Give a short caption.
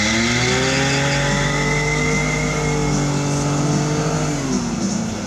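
Engine revved to high revs and held there with tires spinning and squealing in a burnout.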